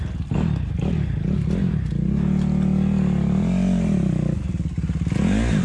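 Dirt bike engine revving in repeated bursts, the revs rising and falling, held higher in the middle and dipping and climbing again near the end, as the bike is stuck in deep mud.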